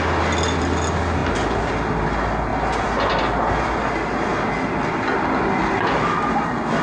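Steady rushing background noise with a low hum that drops away about one and a half seconds in, and one sharp click about five and a half seconds in.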